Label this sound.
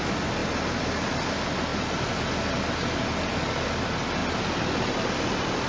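floodwater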